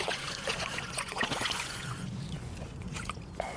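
Stream water sloshing and splashing around a landing net as a small rainbow trout is brought in, with a few louder, sharper sounds near the end.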